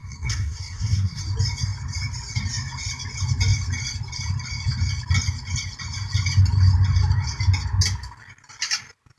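Wire whisk stirring a thin liquid pudding mixture in a metal saucepan: faint steady ticking, clinking and scraping of the wires against the pan, with a few sharper clicks and a brief pause near the end.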